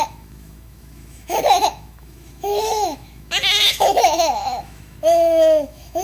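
Baby laughing in a string of short, high-pitched squealing bursts, with one longer held squeal about two-thirds of the way through.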